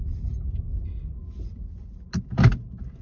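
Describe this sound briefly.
Car cabin rumble from the engine and road, dying away gradually as the car slows.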